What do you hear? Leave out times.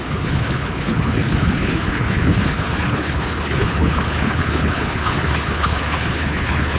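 Wind on the microphone.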